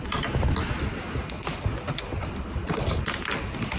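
Typing on a laptop keyboard: irregular, quiet keystroke clicks, in a short flurry about half a second in and a denser one about three seconds in.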